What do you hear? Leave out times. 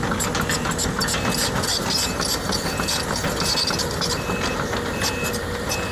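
Sumitomo SH210 hydraulic excavator's diesel engine running under working load, its pitch shifting a few times as the bucket digs and drags through brush and soil. Frequent clicks and knocks from the bucket and debris run over it.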